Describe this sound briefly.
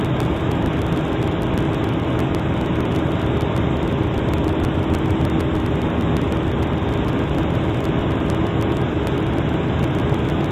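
Piper Super Cub's piston engine and propeller droning steadily in cruise, with an even, unchanging pitch.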